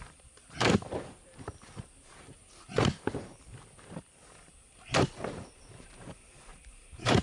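Four heavy thuds at an even pace, about two seconds apart, each followed by a few lighter knocks.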